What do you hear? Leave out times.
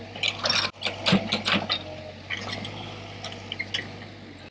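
Small wheeled excavator's engine running steadily while its bucket digs into turf and soil.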